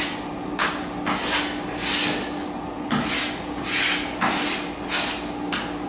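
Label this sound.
paint brush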